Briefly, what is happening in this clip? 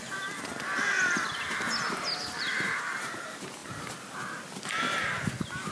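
Crows cawing repeatedly, faint and overlapping.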